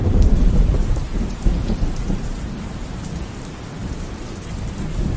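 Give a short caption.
Steady rain falling, with two low peals of thunder.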